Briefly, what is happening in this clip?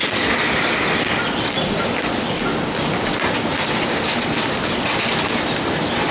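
Ragdoll kittens playing on a satin bedspread: faint rustling of fabric and scattered soft clicks and taps at irregular moments over a steady hiss.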